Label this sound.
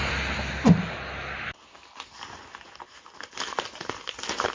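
paper envelope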